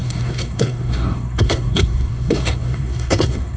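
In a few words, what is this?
digging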